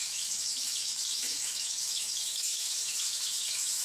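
Sliced onions sizzling steadily in hot oil in a kadai, frying.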